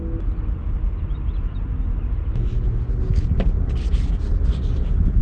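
Paper pages of a visitors' logbook being lifted and turned by hand, rustling in a series of short hisses from about two and a half seconds in, over a steady low rumble.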